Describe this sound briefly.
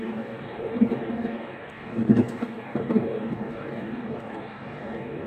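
Outdoor sound from an eyewitness phone video playing back.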